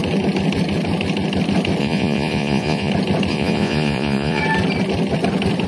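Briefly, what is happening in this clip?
Stationary engine on a tube-well drilling rig running steadily at constant speed with a rapid, even beat.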